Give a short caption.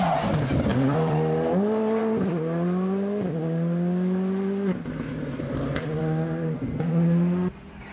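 A Škoda Fabia rally car's turbocharged four-cylinder engine revving hard in several passes.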